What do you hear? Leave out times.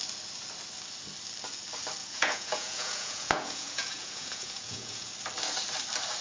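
Burger patties sizzling in hot oil in a frying pan as they are laid in one by one with a spatula. A few sharp clicks of the spatula against the pan sound over the steady sizzle.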